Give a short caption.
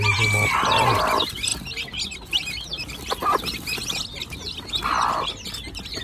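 A brood of chicks peeping constantly in many short, high cheeps, with the mother hen clucking now and then.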